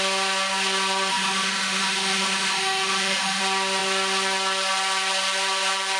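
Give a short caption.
T-Motor U13 (100kV) brushless motor driving a 29-inch three-blade carbon-fibre propeller at full throttle on 12S, running at a steady, unchanging pitch: a constant propeller drone with the motor's hum over a rushing hiss.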